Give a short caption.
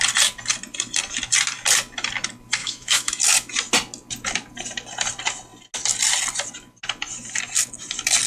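Paper rustling and crinkling with light irregular taps, as small cut paper scraps are handled and pulled out of a paper envelope.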